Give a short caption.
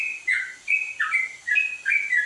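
Yellow-vented bulbul (trucukan) singing loudly, with long runs of quick, bubbly chattering notes and two short pauses.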